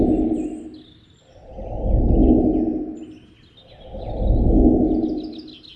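Small birds chirping and twittering, with a quick run of chirps near the end, over three slow, loud swells of rushing noise about two and a half seconds apart.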